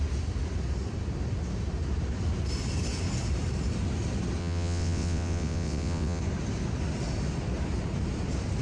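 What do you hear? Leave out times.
CSX freight train rolling past with a steady low rumble, its wheels squealing several times.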